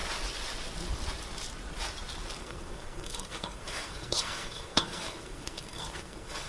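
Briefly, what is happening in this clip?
Good King Henry seed heads, stems and leaves rustling and crackling as fingers rake through them in an enamel basin, with a few small sharp ticks scattered through.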